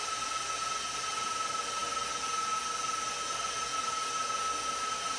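KitchenAid stand mixer motor running steadily with an even, high whine, driving the pasta press attachment as it extrudes macaroni dough.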